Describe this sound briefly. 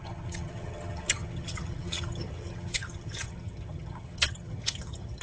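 Close-miked eating sounds: a person chewing rice and curry with wet mouth smacks and clicks, along with fingers squishing and mixing rice and curry on a steel plate.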